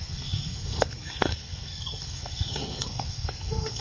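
Black bear eating off the forest floor: irregular crunching and chewing clicks, a couple of them sharp, over a steady low rumble and high hiss. A short high falling note repeats roughly once a second.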